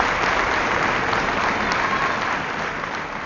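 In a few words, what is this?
applause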